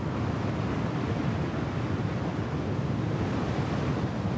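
Water gushing through the sluice openings in a dry dock's concrete wall and crashing onto the dock floor as the dock is flooded: a steady, loud rush like a waterfall.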